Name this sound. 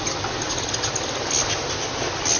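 hummingbird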